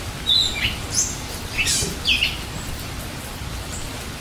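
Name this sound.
bird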